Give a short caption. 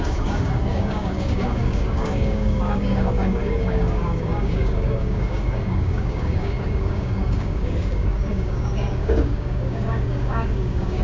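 Interior sound of a Singapore MRT train slowing along a station platform.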